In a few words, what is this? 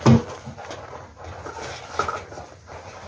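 stirring pot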